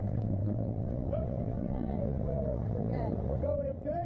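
Voices of players and spectators calling out at a softball game, scattered shouts with one drawn-out call near the end, over a steady low rumble.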